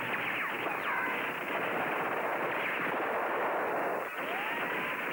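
Sustained gunfire in a battle scene, a dense crackle of shots, with a few short whistling glides passing through it.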